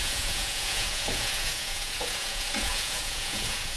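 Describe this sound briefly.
Noodles, sausage and greens sizzling steadily in a hot non-stick frying pan while a utensil stirs and tosses them, with scattered light scrapes and taps of the utensil against the pan.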